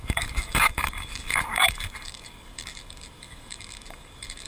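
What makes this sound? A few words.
RC plane motor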